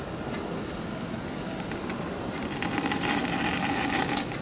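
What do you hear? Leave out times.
Sticks and charcoal being poked and shifted inside a steel drum grill, with irregular scraping, knocking and clattering.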